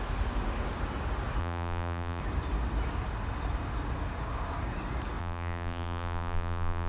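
Steady low outdoor rumble and hiss, with a few faint short high calls about halfway through and later.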